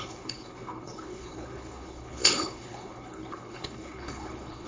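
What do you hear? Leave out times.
Eating sounds.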